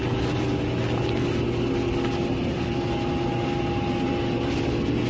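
Steady mechanical hum with a few faint held tones, unchanging throughout.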